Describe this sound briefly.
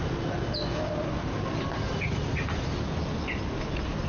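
Yellow-vented bulbul calling.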